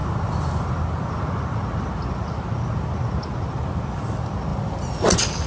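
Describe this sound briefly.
Golf club striking a ball off the fairway turf.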